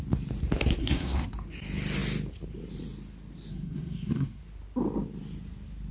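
Domestic cat purring in slow swells while being brushed, with a soft scratchy rustle of the wooden glossing brush stroking through its fur and a few small clicks about half a second in.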